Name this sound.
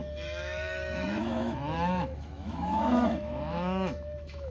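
cattle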